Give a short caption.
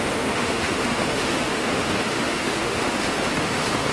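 Heavy rain falling steadily on a wet paved lane, a dense even hiss.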